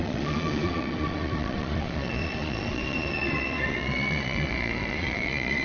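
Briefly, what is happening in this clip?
Italo high-speed train rolling slowly past along the platform: steady rumble of the wheels on the track with a high wheel squeal in several thin tones that drift slowly in pitch.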